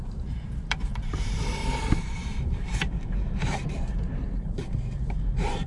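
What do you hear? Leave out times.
Scattered knocks and scrapes of a plywood board being held and shifted against a Ford E-150's plastic dash console while a line is traced on it with a felt-tip marker, over a low steady rumble.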